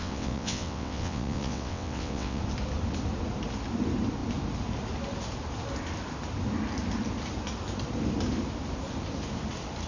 Vilnius, Lithuania, listening to drizzle
standing in the autumn colored wood near big town and listening to drizzle...